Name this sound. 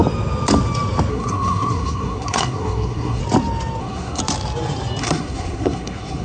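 CNC cutter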